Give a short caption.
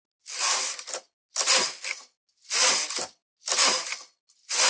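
Brother KH811 knitting machine carriage pushed back and forth across the needle bed, knitting row after row.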